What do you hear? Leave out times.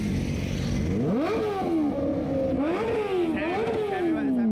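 Sport motorcycle engines revving hard: repeated blips of the throttle that sweep up and fall back.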